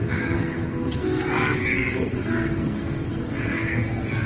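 Crows cawing repeatedly, a string of short harsh calls about once or twice a second, over a steady low background rumble.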